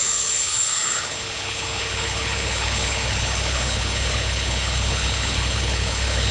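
Iwin 2-in-1 aluminium cutting machine's saw blade cutting through an aluminium profile with a high whine, which stops about a second in. A steady rushing noise continues after.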